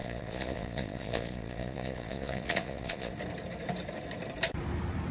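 Heavy rain hitting a window and the roof, with irregular sharp ticks that sound like hail. About four and a half seconds in it cuts to a low steady hum.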